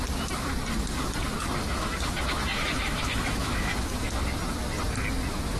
Johannes Kepler Universität Linz, Linz, Österreich - teich
universität linz, teich